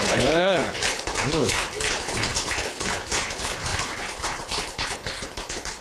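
A small audience laughing and clapping. The quick, dense hand claps are strongest in the first seconds and slowly thin out and fade.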